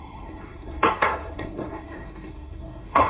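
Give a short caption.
A metal spoon clinking and scraping against a bowl of rice as food is scooped up, in a few short, sharp clinks spread out with pauses between them.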